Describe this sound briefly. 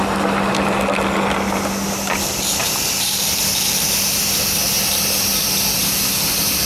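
Live-steam Roundhouse Fowler garden-railway locomotive hissing steam as it hauls its train past. It has no chuffer fitted, so its exhaust is a steady hiss rather than a beat.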